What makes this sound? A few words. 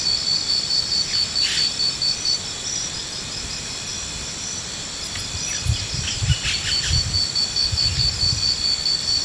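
insects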